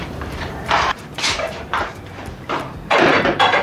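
Clatter of kitchen pots and dishes: a few short knocks and scrapes, then a louder, longer clatter about three seconds in.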